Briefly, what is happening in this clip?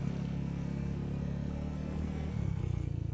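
Motorcycle engine revving hard as the bike accelerates from a standstill.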